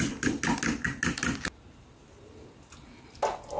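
A metal utensil clicking against a glass dish as sour cream and egg yolks are beaten together, about five clicks a second, stopping suddenly a little under one and a half seconds in. A single knock follows near the end.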